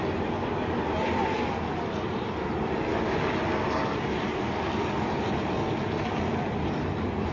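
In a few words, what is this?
race truck engine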